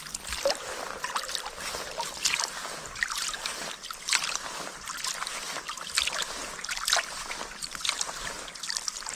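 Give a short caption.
Kayak paddle dipping into calm lake water, with many small irregular splashes and water dripping and trickling off the blade between strokes.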